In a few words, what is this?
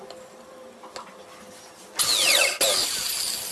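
power drill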